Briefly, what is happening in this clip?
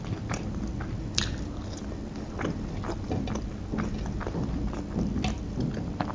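Close-up mukbang eating sounds: biting and chewing fried potato wedges and chicken nuggets, with irregular wet mouth clicks and several louder bites spread through.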